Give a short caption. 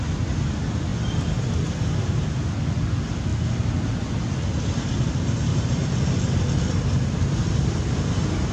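Steady outdoor background noise: a low rumble with hiss over it, with no distinct calls or knocks standing out.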